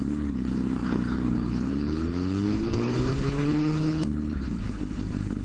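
Honda CBR1000RR sportbike's inline-four engine pulling under acceleration, its pitch rising for about two seconds, then dropping sharply at an upshift a little after four seconds in and running steady, with wind rush over the microphone.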